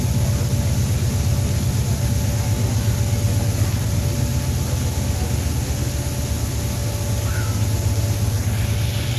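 Steady rumble of a long coal train's hopper cars rolling past, with a faint steady tone above the rumble.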